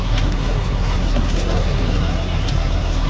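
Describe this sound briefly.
Diesel engine of a Thaco Forland truck running steadily, with scattered crackles and snaps of dry acacia bark and leaves on top.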